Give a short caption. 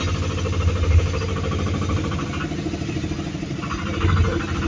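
Engine and road noise heard from inside a moving vehicle's cabin: a steady low rumble with a running engine.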